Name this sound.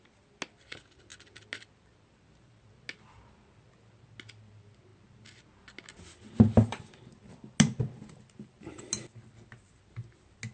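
impact wrench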